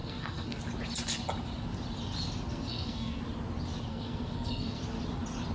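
Small birds chirping in the background over a steady low hum, with a few sharp clicks about a second in.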